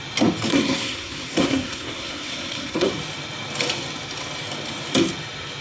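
Metal spoon stirring water in a stainless steel pot, clinking and scraping against the pot about six times.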